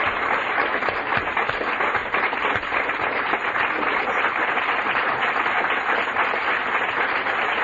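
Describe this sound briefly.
A large seated audience applauding: dense, steady clapping that keeps going without letting up.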